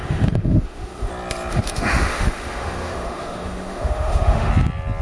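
Radio-controlled model aircraft flying overhead, its motor giving a steady drone whose pitch wavers and rises a little about three and a half seconds in.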